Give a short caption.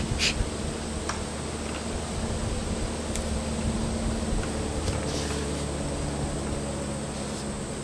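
Honey bees buzzing around open hives and a feed pail, a steady hum.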